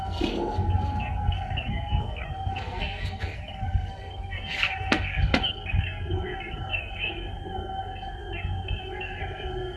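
Birds chirping in many short, repeated calls over a low, uneven rumble and a steady faint hum. Two sharp clicks a little past the middle.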